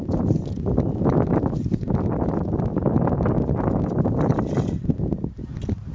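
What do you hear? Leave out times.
Gusty wind buffeting the microphone, a rumbling rush that swells and eases.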